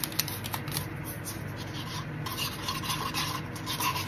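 Wooden craft stick stirring pigmented epoxy resin in a paper cup: faint, irregular scraping and rubbing.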